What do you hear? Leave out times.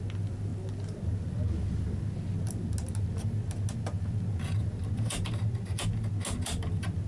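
Sharp plastic clicks from a DAF CF85 truck's dashboard controls: light clicks of button presses.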